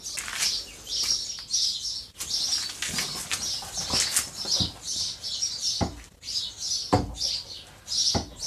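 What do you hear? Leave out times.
Small birds chirping and twittering throughout, with scattered sharp clicks and knocks of metal machine parts being handled.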